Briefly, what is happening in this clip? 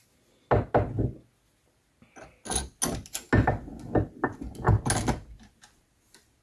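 Knocks and clunks of an axe being reset in a steel bench vise and the vise handle worked to clamp it. They come in three short bouts.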